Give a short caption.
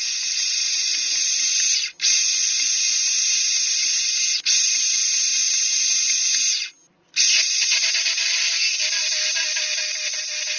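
Drill press boring a hole into a metal round bar, a loud steady cutting hiss with a steady whine in some stretches, in several runs broken by short gaps.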